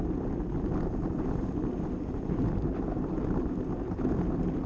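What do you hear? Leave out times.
Wind buffeting an action camera's microphone on a mountain bike rolling fast downhill, mixed with the rumble of the wide tyres on a dirt forest trail.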